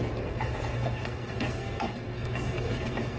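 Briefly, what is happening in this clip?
Long wooden chopsticks stirring and tossing shredded dried filefish and shishito peppers in a soy glaze in a nonstick wok.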